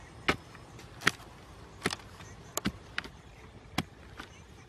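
Green bamboo pole jabbed into hard, dry soil to dig out a burrow: about eight sharp thuds at an irregular pace of roughly one a second, two of them close together near the middle.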